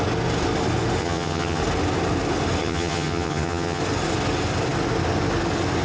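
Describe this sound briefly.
Several jackhammers hammering away together without a break, loud and steady, working on the concrete of an elevated parking structure under repair.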